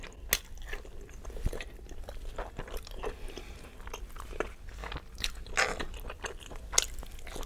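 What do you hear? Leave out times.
Close-miked eating: steady chewing with wet mouth clicks, smacks and crunches.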